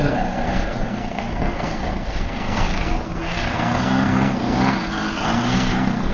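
Large-scale RC aerobatic propeller plane flying past, its engine and propeller droning steadily with the pitch shifting up and down as it manoeuvres.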